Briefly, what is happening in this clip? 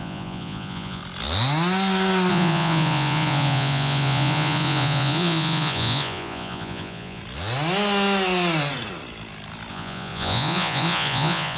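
Two-stroke petrol chainsaw cutting into the trunk of a cherry tree.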